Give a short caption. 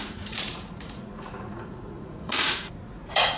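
Glass marbles rolling down the plastic chutes of a marble run submerged in a water-filled glass tank, with irregular clicks and clacks as they drop from ramp to ramp and land on the pile.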